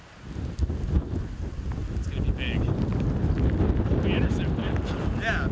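Strong wind buffeting the microphone: a heavy, gusty low rumble that starts suddenly about half a second in and keeps on.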